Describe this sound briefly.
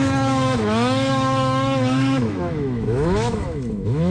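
Ski-Doo Summit Gen 5 Turbo R snowmobile's turbocharged 850 two-stroke engine revving up and down again and again under throttle.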